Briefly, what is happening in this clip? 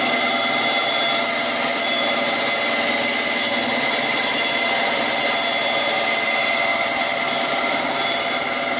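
Ryobi 9-inch benchtop band saw running steadily, its blade slowly ripping a long test cut through a plywood board fed along a straight edge, to check for blade drift after the guide and thrust bearings have been set.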